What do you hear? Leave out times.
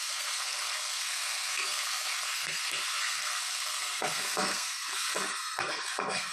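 Onions, garlic, green chillies and freshly added ginger paste sizzling in hot oil in a metal kadai.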